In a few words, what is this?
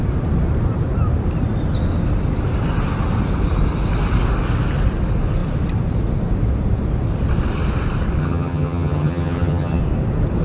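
ocean waves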